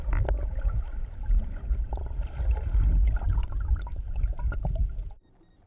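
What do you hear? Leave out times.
Sea water sloshing and splashing around a dive boat, with a heavy low rumble of water or wind on the microphone and scattered knocks.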